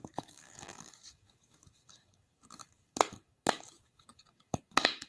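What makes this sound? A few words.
fidget toy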